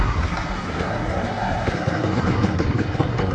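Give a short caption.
Dirt bike engine running on a trail ride, its note rising and falling with the throttle.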